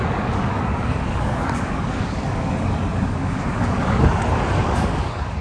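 Steady wind noise rumbling on the microphone, with an even hiss above it.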